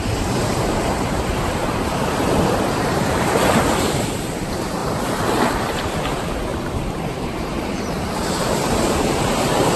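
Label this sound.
ocean waves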